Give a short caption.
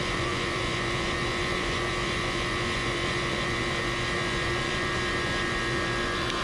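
Running 4-ton R-410A outdoor condensing unit: compressor and condenser fan giving a steady hum with one strong constant tone and fainter higher whining tones.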